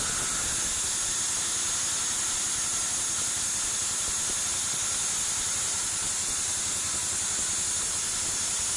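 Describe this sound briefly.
Sawmill band saw running and cutting lengthwise through a white teak (gmelina) log: a loud, steady hiss with a high-pitched whine.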